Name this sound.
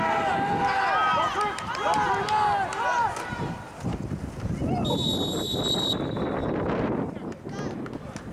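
whistle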